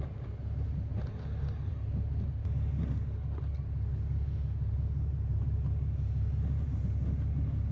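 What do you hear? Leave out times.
BMW HP4 motorcycle's inline-four engine running with a steady low rumble.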